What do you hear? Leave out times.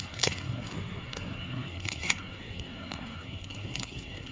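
Wood fire crackling, with a few sharp pops.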